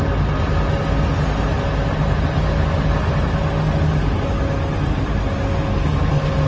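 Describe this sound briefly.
Inside the cabin of a 1997 Nissan Diesel UA (KC-UA460HSN) route bus with a Fuji 7E body, cruising at about 50 km/h: a steady diesel engine and road rumble.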